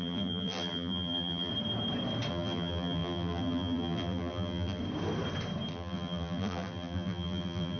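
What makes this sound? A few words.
security alarm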